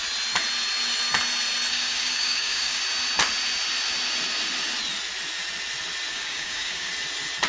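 Cordless drill-driver running steadily as it drives a self-tapping screw into the shower cabin's aluminium arc profile, drawing the upper arc tight. The motor whine dips in pitch about five seconds in, and a few sharp clicks sound from the bit and screw.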